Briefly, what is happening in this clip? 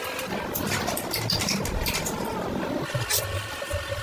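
Close-up eating sounds of a person chewing fried whole fish: wet chewing and mouth smacking.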